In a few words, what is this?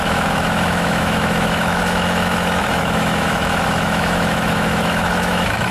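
tractor engine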